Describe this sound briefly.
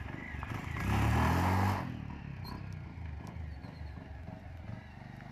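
Bajaj Pulsar 150's single-cylinder four-stroke engine running and revved up repeatedly, each rev swelling and falling back.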